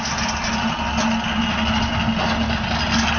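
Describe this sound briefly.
Empty manual pallet jack rolling over concrete and asphalt with a steady rattling rumble.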